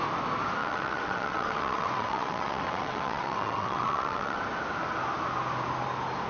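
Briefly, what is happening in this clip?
Emergency vehicle siren on a slow wail.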